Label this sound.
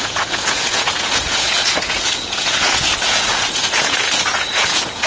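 footsteps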